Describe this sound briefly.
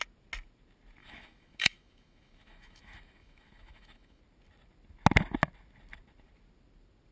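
Rifle gunfire in open desert. First comes a rapid string of about a dozen shots, each rolling into a long echo off the surrounding hills.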